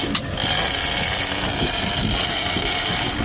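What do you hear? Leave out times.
Big-game fishing reel's drag and clicker letting line run off under a hooked large fish. It starts as a clicking ratchet.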